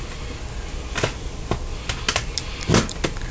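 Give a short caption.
Plastic CD jewel cases being handled: scattered clicks and rustling.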